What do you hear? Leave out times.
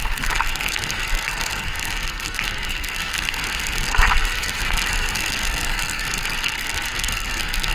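A snowboard sliding down a snowy ski run.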